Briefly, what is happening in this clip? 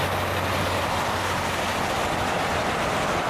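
Continuous motorway traffic noise.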